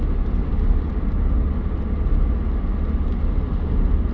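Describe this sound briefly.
Steady low rumble of a car's engine and tyres on a wet road, heard from inside the cabin.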